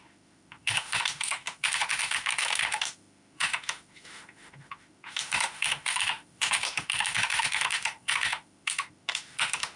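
Typing on a computer keyboard: rapid runs of keystrokes in bursts, with short pauses near the start and around three and a half to four and a half seconds in.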